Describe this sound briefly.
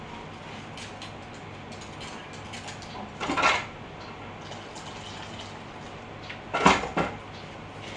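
Steady low hum with four brief knocks or clatters.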